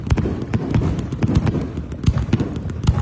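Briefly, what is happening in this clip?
Aerial fireworks going off.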